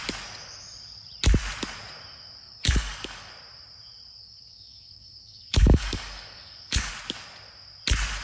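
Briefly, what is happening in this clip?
Ruger 10/22 rifle firing .22 LR: fifteen single shots in five strings of three.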